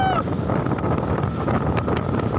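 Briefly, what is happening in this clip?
Wind rushing over the microphone of a camera on a moving motorcycle, over the steady running noise of the bike on tarmac, with a thin constant whine.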